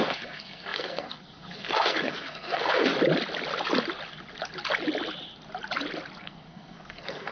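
Lake water splashing and sloshing as a person moves through it, a series of irregular swishes about a second apart that grow fainter toward the end.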